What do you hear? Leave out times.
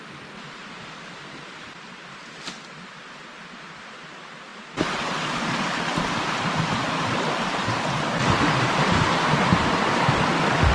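Shallow stream rushing over rocks.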